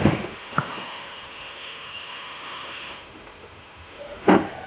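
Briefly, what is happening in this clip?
A CRT television's main circuit board and plastic chassis being handled and fitted back into the set: four knocks of board against plastic.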